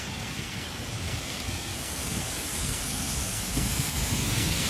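Wet-street ambience: a steady hiss of rain and tyres on the wet road, with wind rumbling on the microphone. The hiss grows louder from about two seconds in.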